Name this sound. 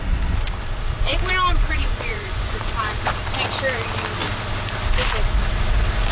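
tongue jack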